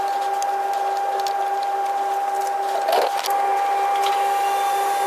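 Steady machine hum with a high steady tone and a lower tone that pulses quickly, plus a brief rustle about three seconds in.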